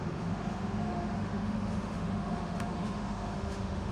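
Steady mechanical hum and hiss of room tone, with a thin steady higher whine running through it and a faint tick about three-quarters of the way through.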